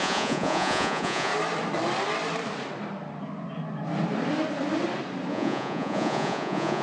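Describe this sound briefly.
Holden VE Commodore V8 on an XForce performance exhaust, revving up and down over and over as it drifts in circles, with its rear tyres spinning and squealing.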